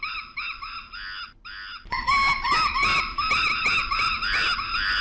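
Monkeys calling: a quick series of short calls that rise and fall in pitch, about three or four a second. About two seconds in the calls get louder and several voices overlap.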